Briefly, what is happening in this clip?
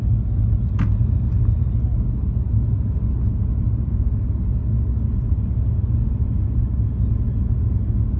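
Steady low rumble of a car's engine and tyres on the road, heard from inside the cabin of a car driving at an even speed.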